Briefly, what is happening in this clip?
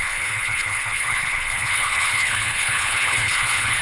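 Steady rush of wind over a handlebar-mounted GoPro HD at descending speed, mixed with the hum of mountain-bike tyres rolling on asphalt.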